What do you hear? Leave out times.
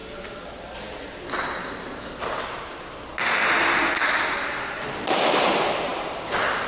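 Jai alai pelota striking the granite walls and floor of the fronton during a rally.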